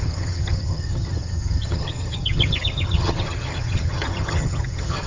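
Insects chirring steadily at a high pitch, with a sharp click at the very start and a quick run of about eight ticks a little after two and a half seconds in.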